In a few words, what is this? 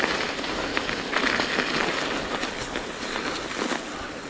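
bicycle tyres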